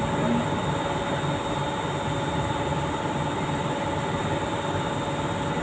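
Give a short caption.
Steady mechanical drone with several constant whining tones over an even rush of noise, as from a running machine.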